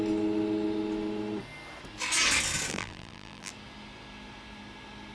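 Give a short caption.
A 3D printer's stepper motors hum at a steady pitch, a chord of several tones.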